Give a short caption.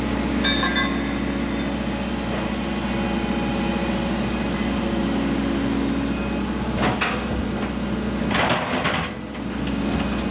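Excavator's diesel engine running steadily, heard from inside the operator's cab, its tone shifting now and then as the hydraulics work.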